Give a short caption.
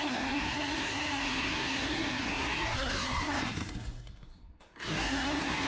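Geprc Cinelog 35 cinewhoop drone's motors and propellers whining, the pitch rising and falling with the throttle.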